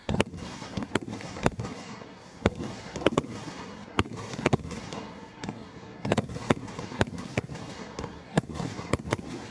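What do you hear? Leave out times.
El Gato Pirotecnia 'Happy Night' 25 mm firework compound cake firing fast, shot after shot.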